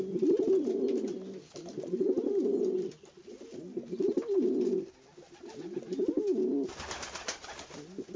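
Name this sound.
pigeon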